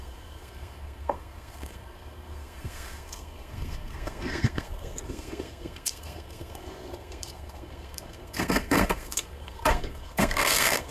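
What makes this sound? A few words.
frost scraping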